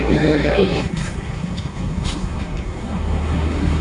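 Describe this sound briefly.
A motor vehicle going by on the road.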